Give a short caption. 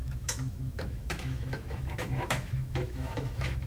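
Keyboard clicks and knocks of desk handling over a low pulsing drone.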